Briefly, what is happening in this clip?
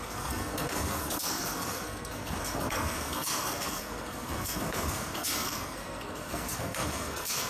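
Automatic wire mesh panel welding machine running through its weld cycle.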